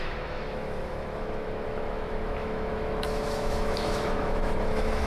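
Road-traffic noise with a steady engine hum, the low rumble growing louder over the last couple of seconds as a vehicle comes closer. There are two light clicks, about two and a half seconds in and near the end.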